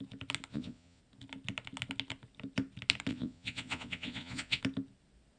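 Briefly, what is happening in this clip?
Typing on a Mode Sonnet 75% custom mechanical keyboard with Gateron Oil King switches, in a foam-filled aluminium and brass case on a silicone base. The keystrokes are fairly quiet and come in quick runs with short pauses between them.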